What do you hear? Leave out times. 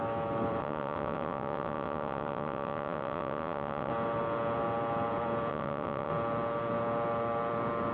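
Yamaha RX air-cooled two-stroke single-cylinder motorcycle engine, fitted with an aftermarket inbuilt-chamber exhaust, cruising at steady throttle as a high, buzzy whine.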